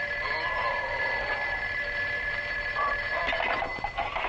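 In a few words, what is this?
telephone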